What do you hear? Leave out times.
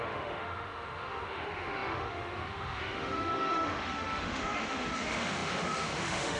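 Twin-engine Airbus A320-family jet on final approach with landing gear down, passing low overhead: a steady jet engine rumble and whine that grows louder, the whine slowly falling in pitch as it goes over.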